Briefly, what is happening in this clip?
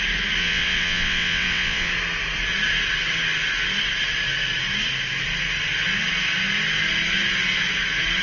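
The two-stroke engine of a 440 super stock racing snowmobile running hard at racing speed.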